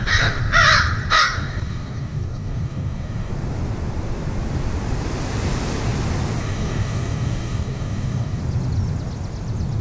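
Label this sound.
crow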